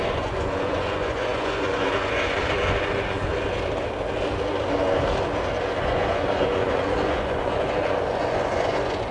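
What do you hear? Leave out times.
Cable yarder's engine and winch running steadily as the carriage is hauled along the skyline: a continuous machine drone with a whine of several steady tones.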